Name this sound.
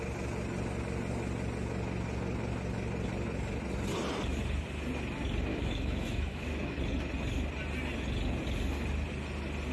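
crane engine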